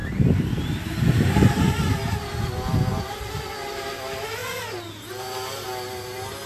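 Parrot Bebop 2 quadcopter's motors spinning up for take-off: a whine rising in pitch, then a steady multi-tone propeller hum as it lifts off and climbs. The pitch wavers and dips about five seconds in. A gusty low rumble runs through the first three seconds.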